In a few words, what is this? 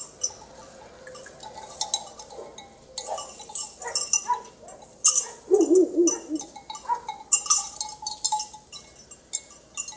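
sheep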